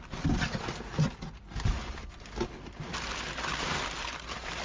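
Kraft packing paper crinkling and rustling while a heavy steel swivel seat base is lifted out of a cardboard box, with a few dull thumps in the first two seconds.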